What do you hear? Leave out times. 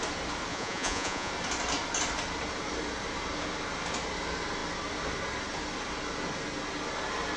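Scattered clinks and knocks of bowls and utensils being handled, over a steady mechanical hum.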